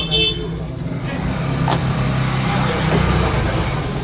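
Road traffic rumbling steadily, with a short vehicle horn toot at the start and two sharp clicks later on.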